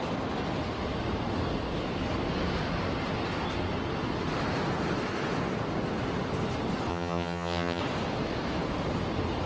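Freight train of covered grain hopper wagons rolling past at close range: steel wheels running over the rails in a steady, unbroken rumble.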